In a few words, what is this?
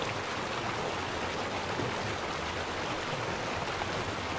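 water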